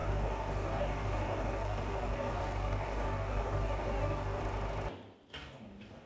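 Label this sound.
film projector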